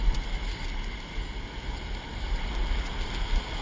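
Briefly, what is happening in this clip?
Ocean surf breaking and washing through the shallows, with wind buffeting the microphone in uneven low gusts.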